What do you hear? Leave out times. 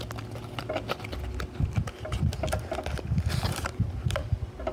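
A toy car's cardboard box and clear plastic wrapping being handled and opened: crinkling, rustling and scattered small clicks, with some low bumps.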